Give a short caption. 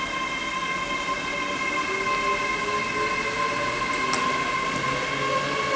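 Electric train pulling out of a station.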